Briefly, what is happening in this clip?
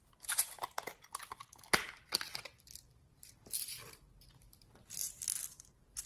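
Hands opening a small cardboard box and its wrapping: bursts of tearing and crinkling.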